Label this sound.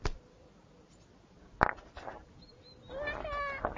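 character voice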